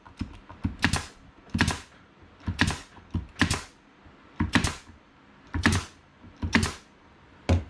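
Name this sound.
nail gun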